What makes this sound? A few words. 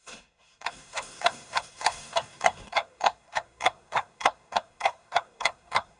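clock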